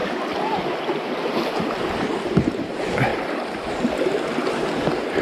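Fast river water rushing through a mill sluice's metal grille and churning against an inflatable kayak, with a few scattered knocks.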